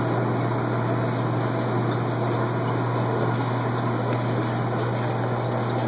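Aquarium filter running: a steady low hum under a continuous hiss of moving, bubbling water.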